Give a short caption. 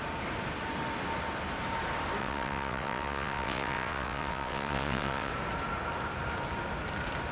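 Jet airliner engines with a steady rushing noise that slowly grows louder.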